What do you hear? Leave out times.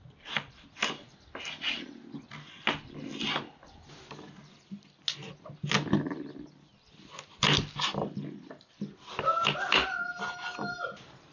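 A knife chopping carrots on a wooden cutting board in irregular sharp knocks.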